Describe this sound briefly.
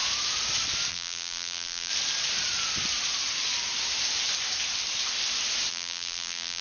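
Heavy tropical-storm rain pouring steadily, a dense, even hiss of drops on surfaces.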